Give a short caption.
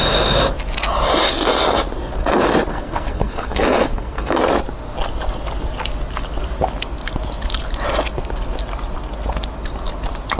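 Close-miked slurping of soft noodles in sauce with chopsticks.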